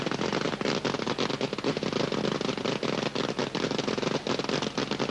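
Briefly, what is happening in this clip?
Dragster engine idling loud and rough with a dense, rapid crackle.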